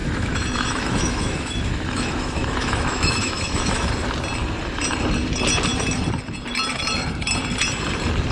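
Mountain bike descending dry, loose, powdery dirt singletrack: tyres rolling and skittering over the trail, with the bike's chain and frame rattling in a steady clatter of small knocks.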